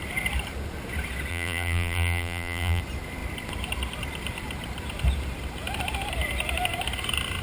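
Small electric motors and gears of RC rock crawlers whining, rising and falling in pitch with the throttle as they crawl up over logs. Two short thumps, about two and a half and five seconds in, over a steady low rumble.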